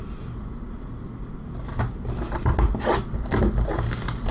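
Plastic wrapping crinkling as a sealed cardboard box of hockey cards is unwrapped and opened by hand, with a run of sharp crackles and clicks about two to four seconds in.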